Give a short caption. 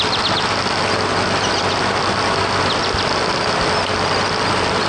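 Outdoor pond ambience: a steady high-pitched insect drone with scattered groups of quick high chirps, over a steady hiss.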